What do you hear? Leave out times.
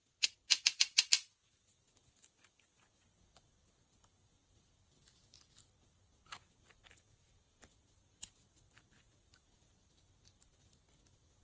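Small plastic makeup containers and lipstick tubes clicking and tapping as they are opened, handled and set down.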